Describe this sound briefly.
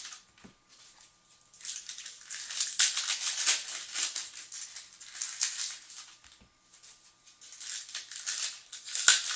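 Foil trading-card pack wrappers (2015 Panini Prizm football) crinkling as they are torn open and crumpled.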